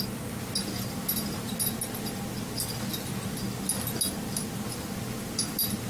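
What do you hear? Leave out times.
Baby mini rex rabbits being handled on a towel.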